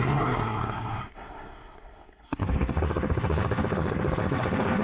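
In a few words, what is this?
lion roar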